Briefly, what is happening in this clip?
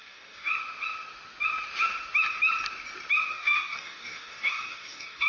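Hunting hounds baying in the distance during a wild boar drive.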